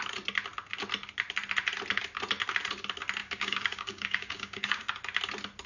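Fast typing on a Skyloong SK61 60% mechanical keyboard with red linear switches: a rapid, continuous clatter of keystrokes, loud for a red switch.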